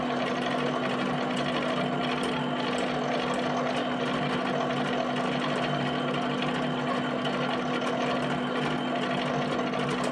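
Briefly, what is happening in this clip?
HP 7585B pen plotter drawing a field of dots: the pen tapping down and lifting in quick succession as the carriage and paper drive shift it between dots, a fast, even mechanical chatter over a constant hum.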